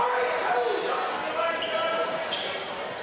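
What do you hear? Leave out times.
A basketball bouncing on a hardwood gym floor, with spectators' voices chattering throughout.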